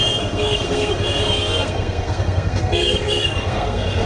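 A vehicle horn sounding in short repeated toots, four in quick succession and then two more about three seconds in, over the chatter of a large crowd.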